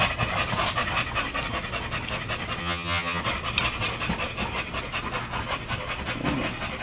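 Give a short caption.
Olde English Bulldogge panting fast and steadily, with a few brief clicks of handling.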